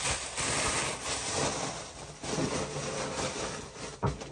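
Cloth rustling as a garment is shaken out, handled and put away, with a single knock a little before the end.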